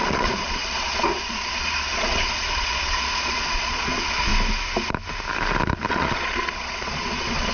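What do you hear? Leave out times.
Fire hose nozzle spraying water.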